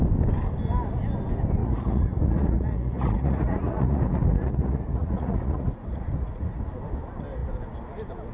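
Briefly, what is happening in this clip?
Wind buffeting the microphone of a head-mounted camera, a heavy rumbling roar, with faint voices of people standing nearby.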